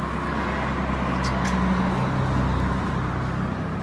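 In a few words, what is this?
vehicle engine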